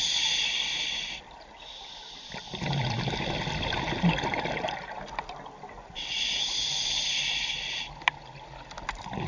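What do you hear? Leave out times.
Scuba diver breathing through a regulator.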